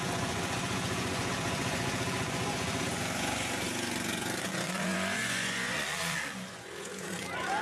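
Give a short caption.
Trial motorcycle engine running steadily as the rider works through a rocky section.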